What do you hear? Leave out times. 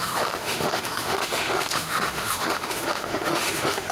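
Close-miked biting and chewing of powdery frozen ice coated in matcha powder: a dense, irregular run of crisp crunches.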